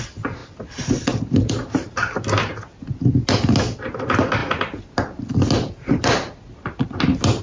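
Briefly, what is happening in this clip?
Small .22LR rimfire cartridges clicking and clinking as they are picked from a loose pile and pushed one by one into the holes of a plastic ammo tray.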